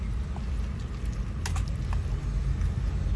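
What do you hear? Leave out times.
Close-up chewing and mouth sounds of someone eating a burrito, with scattered soft clicks and smacks, over a steady low rumble inside a car.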